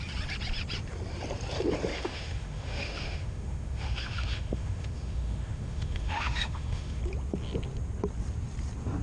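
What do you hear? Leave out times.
A hooked bass being fought and reeled to the bank on a baitcasting rod.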